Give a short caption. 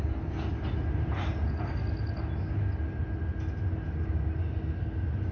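Freight train of tank cars and boxcars rolling across a steel truss bridge: a steady rumble of wheels on the rails.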